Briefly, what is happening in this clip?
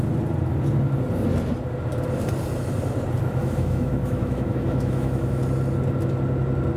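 Series 85 diesel railcar's Cummins diesel engines running steadily under power as the train travels, heard from the cab with wheel and rail noise.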